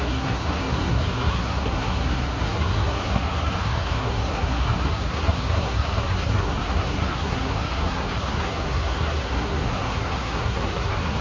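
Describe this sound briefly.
Steady, even rush of water swirling down a whirlpool vortex into a circular drain outlet, with a low rumble underneath.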